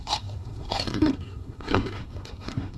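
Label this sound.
cracker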